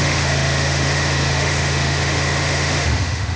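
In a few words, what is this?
motorcycle engine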